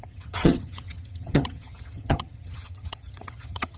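Knocks and clatter of fishing gear being handled in a pickup truck's back seat, with one loud thump about half a second in and a few lighter knocks and clicks after it.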